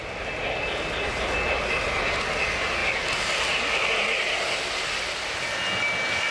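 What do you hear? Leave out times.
Three-rail O-gauge model trains running on metal track: a steady rolling rumble and whir of wheels and motors as a passenger train passes close by.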